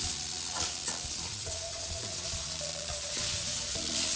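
Chicken pieces sizzling and frying in oil in a metal kadai while a steel spoon stirs and scrapes through them, with short clicks of the spoon on the pan. The pepper chicken dry fry is almost ready.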